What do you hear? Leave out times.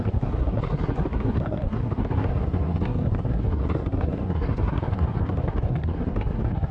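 Loud, steady wind noise on the microphone of a moving motorcycle, with the Daelim Daystar's small 125 cc V-twin engine running underneath at a steady cruising speed.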